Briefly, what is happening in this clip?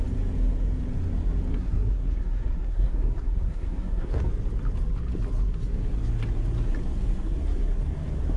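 Land Rover Defender 90's engine running steadily as it crawls along a rough dirt bush track, with a few light knocks from the vehicle.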